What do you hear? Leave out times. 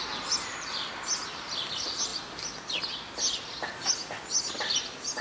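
Small birds chirping, a dense, continuous stream of short high chirps over steady outdoor background noise.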